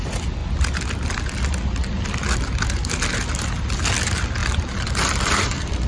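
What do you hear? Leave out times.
Plastic shrink-wrap and plastic bags crinkling and rustling in bursts as they are pulled off a parts tray and handled.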